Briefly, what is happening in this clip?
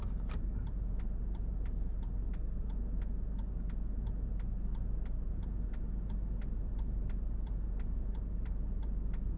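Parked car's engine idling with a steady low hum, heard from inside the cabin.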